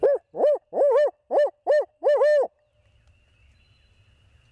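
Barred owl hooting in the 'who cooks for you' rhythm, very loud and close, most likely a hunter's owl locator call used before dawn to get gobblers to shock gobble. About eight rising-and-falling hoots come in the first two and a half seconds, ending in a drawn-out double note, then it stops.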